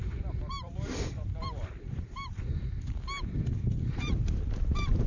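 Goose honking: a steady run of short single honks, a little more than one a second, with wind rumbling on the microphone underneath.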